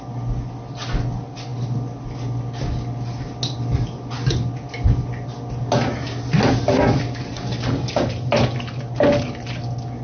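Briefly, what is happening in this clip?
Wooden spoon stirring shrimp and ketchup in a metal wok: faint, scattered taps and scrapes over a steady low hum.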